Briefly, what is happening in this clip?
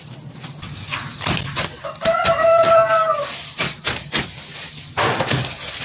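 Weeds and grass being chopped and pulled out by hand, heard as many irregular sharp snaps and chops.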